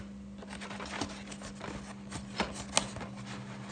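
Cardboard box being handled and opened by hand: scattered clicks, taps and scrapes of corrugated cardboard, the sharpest about three seconds in, over a low steady hum.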